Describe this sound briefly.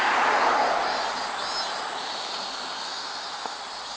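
Cicadas buzzing in the trees.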